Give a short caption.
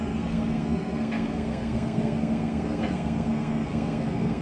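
Steady low hum with a rushing noise from a running machine in the room.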